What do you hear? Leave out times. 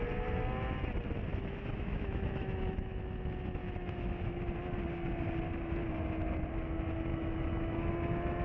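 Sport motorcycle engine at high revs, heard from on board the bike.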